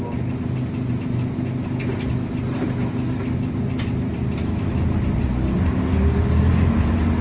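Nissan Diesel KC-UA460NSN bus's diesel engine heard from inside the cabin while under way. It runs steadily at first, then pulls harder from about halfway, with its pitch slowly rising as it gets louder.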